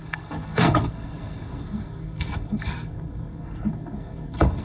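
Kitchen knife cutting kiwi fruit on a cutting board: a sharp knock of the blade against the board about a second in, a smaller knock near the end, and soft brief slicing sounds in between.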